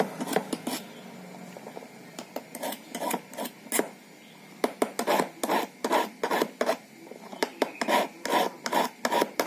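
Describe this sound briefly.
Small hand file rasping across a metal car key blank as the key's cuts are shaped by hand.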